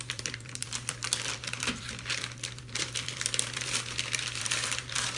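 Plastic crinkling and rustling, with many small crackles throughout: an MRE food pouch being worked into the plastic bag of a flameless ration heater. A low steady hum runs underneath.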